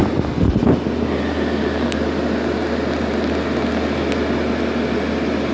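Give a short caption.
Handling noise from a phone being moved and bumped.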